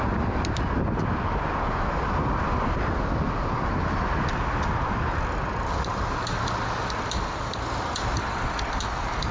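Steady rush of wind and road noise on a bicycle-mounted camera during riding, with traffic running below. From about five and a half seconds in, light sharp ticks come in irregularly, a few a second.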